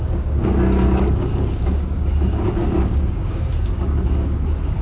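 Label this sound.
bus engine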